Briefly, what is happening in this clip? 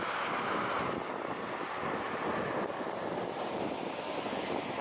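Interstate highway traffic on a steep grade: the steady tyre and engine noise of a tractor-trailer truck passing below, with a faint engine hum.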